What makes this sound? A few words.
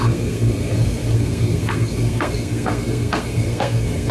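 ticking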